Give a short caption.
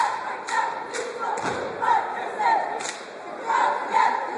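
A group of college cheerleaders chanting a cheer in unison, short shouted phrases in a steady rhythm with sharp claps.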